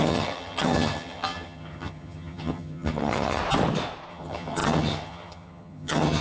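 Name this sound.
pistol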